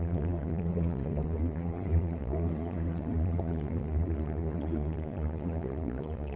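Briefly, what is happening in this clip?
Ambient sound heard underwater: a steady low rumble of moving water with scattered faint clicks.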